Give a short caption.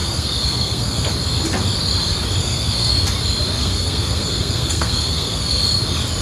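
Insect chorus of crickets trilling steadily, a high-pitched pulsing chirr, over a low rumble.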